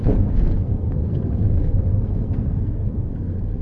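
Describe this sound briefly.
Steady low rumble of a moving car, engine and tyre noise as heard inside the cabin.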